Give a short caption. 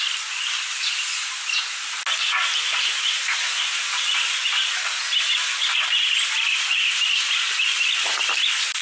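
Birds chirping and calling.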